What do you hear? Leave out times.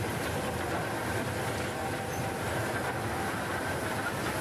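Lorain 80-J cable shovel heard from inside its cab: the diesel engine running under load with steady clatter from the gears and cable drums as the machine digs.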